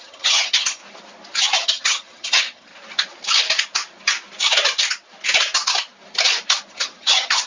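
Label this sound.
drill press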